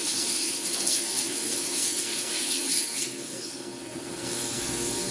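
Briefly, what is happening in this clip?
CNC mill spindle running while the chamfer tool cuts a heavy corner break along the edge of a 6061 aluminum plate under flood coolant spray, a steady hissing spray over a steady machine hum.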